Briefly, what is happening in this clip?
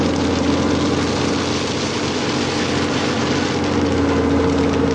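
Wheeled excavator's diesel engine running with its hydraulics working, a steady machine noise whose note shifts as the boom swings.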